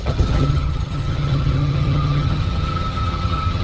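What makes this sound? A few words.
car exhaust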